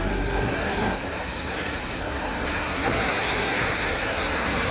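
Steady city street traffic noise, a continuous rumble and hiss of passing cars, whose mix shifts about a second in and again about two and a half seconds in.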